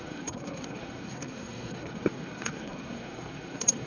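A few faint, scattered clicks of a computer mouse and keyboard, with near-silent room tone between them.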